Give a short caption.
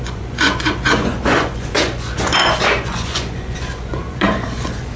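Wood chisel pushed by hand, paring thin slivers from a dovetail joint in a series of short scraping strokes.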